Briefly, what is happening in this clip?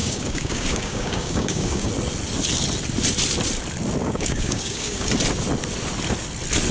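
Wind buffeting the helmet or handlebar camera's microphone over the rumble of mountain bike tyres on a dirt trail, with frequent knocks and rattles from the bike over bumps.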